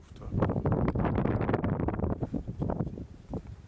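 Wind buffeting the microphone in uneven gusts, loud and low, easing off near the end.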